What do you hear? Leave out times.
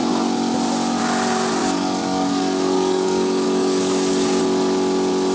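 Paint spray gun hissing in several short on-off bursts over the steady hum of the air compressor or spray machine that feeds it.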